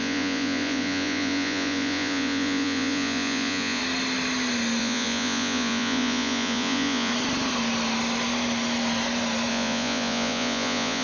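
Turbocharged diesel engine of a Case IH Magnum Pro Stock pulling tractor running at high, steady revs, its pitch dipping slightly about halfway through.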